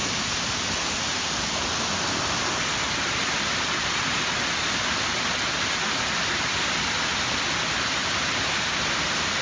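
Steady rush of a plunge waterfall's falling water, an even hiss that eases a little near the end.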